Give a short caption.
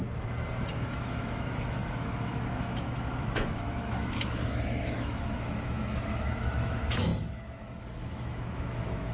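Semi-truck diesel engine idling steadily, with a handful of sharp metal knocks and clanks.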